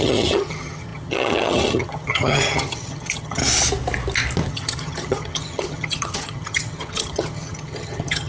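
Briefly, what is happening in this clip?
Two people eating soft desserts (cream-topped waffle and muffin) close to the microphone.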